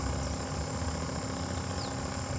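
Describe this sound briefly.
A cricket trilling steadily at a high pitch, with a low steady hum beneath it from a small battery air pump aerating a bucket of bait fish.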